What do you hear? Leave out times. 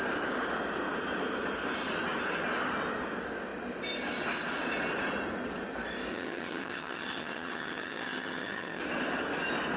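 Freight train cars rolling past at close range: a steady rumble of steel wheels on rail.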